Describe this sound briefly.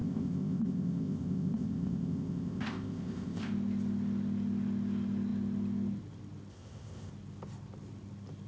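Steady low electrical hum with a few light taps and clicks.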